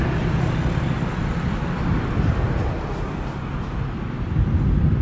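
Continuous engine noise: a strong low rumble under a hiss that slowly fades over a few seconds.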